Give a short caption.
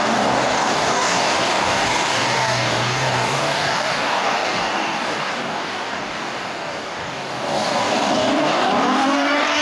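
High-performance car engines accelerating and passing on a city street over steady traffic noise.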